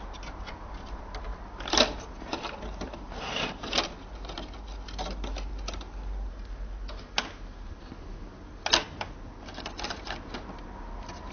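Small clicks and taps from fingers pressing flex ribbon cable connectors onto the SGI Octane Personal Video circuit board, irregular, with about four sharper clicks among them.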